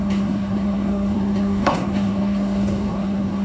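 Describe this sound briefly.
Scattered light clicks and taps of a tablespoon against the bowl and mini cupcake tin as cornbread batter is spooned into the cups, over a steady low hum.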